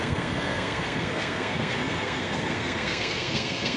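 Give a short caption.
Diesel-hauled passenger train (Alco RSD-39 locomotive with coaches) heard from on board while running: a steady rumble with the clickety-clack of wheels over the rails.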